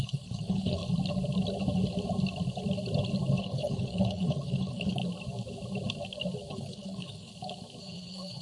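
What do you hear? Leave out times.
Underwater sound over a coral reef.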